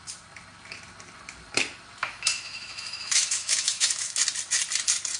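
A salt grinder being twisted: a couple of knocks about one and a half seconds in, then a fast run of crunching clicks, about six a second, for roughly three seconds as the salt is ground.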